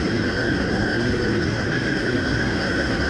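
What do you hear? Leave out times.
Steady riding noise from a camera on a moving motorcycle: wind rushing over the microphone and the engine running, with a constant high whine laid over it.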